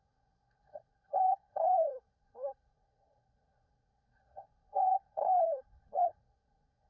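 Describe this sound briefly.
Spotted dove cooing.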